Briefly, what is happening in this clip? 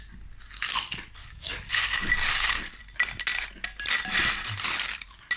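Paprika potato chips being bitten and chewed close to the microphone: several bursts of crisp crunching with short quieter pauses between them.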